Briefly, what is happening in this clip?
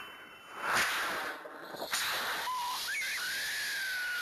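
Onboard-camera sound of a LOC Patriot high-power rocket flying on a J340M motor.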